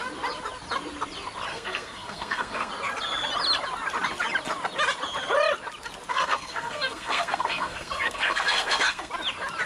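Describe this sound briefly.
A large flock of chickens clucking and squawking all at once while being fed.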